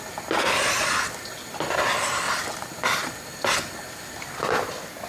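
A knife scraping chopped boiled egg off a thin plastic cutting board into a pot of soup, in a few short scrapes, followed by several light taps of the knife and board.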